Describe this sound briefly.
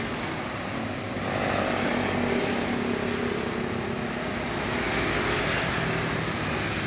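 Busy road traffic, with bus, truck and motorcycle engines running as vehicles pass.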